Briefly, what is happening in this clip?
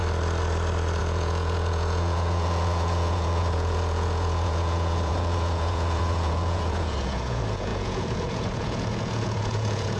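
Small dirt bike's motor running steadily as it is ridden, a loud low hum close to the handlebars.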